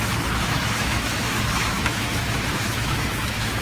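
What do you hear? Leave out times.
Steady rain falling, with scattered sharp drop hits.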